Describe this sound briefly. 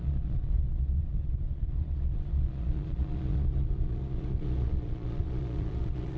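Mercury 40 hp four-stroke EFI outboard running at a steady cruising speed, its pitch holding constant, as it drives a pontoon boat. A dense rush of wind and water from the moving boat sits under the engine.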